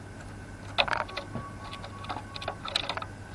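Short clusters of sharp clicks and taps from a caged zebra dove moving about on its wooden perch: a burst about half a second in, another about two and a half seconds in and a louder one near the end.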